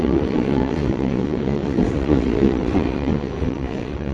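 Interior noise of an R46 subway car: a steady low-pitched rumble of the train, with irregular louder jolts in the middle.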